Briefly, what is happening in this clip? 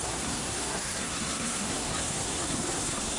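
HAL Dhruv twin-turboshaft helicopter running on the ground, a steady high turbine whine over dense rotor and engine noise.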